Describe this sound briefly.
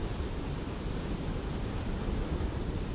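Ocean surf: waves washing onto a beach in long swells and ebbs.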